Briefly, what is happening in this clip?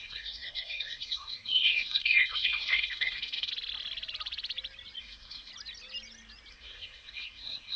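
Several songbirds singing at once in a dense chorus: rapid chirps, trills and downward-sweeping whistles overlapping throughout, swelling louder in a few stretches.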